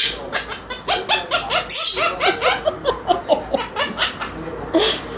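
Quaker parrot chattering: a fast run of short chirps and squawks that bend up and down in pitch, with a harsh burst at the start and another about two seconds in.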